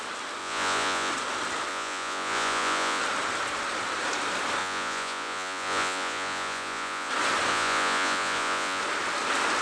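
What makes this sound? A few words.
rain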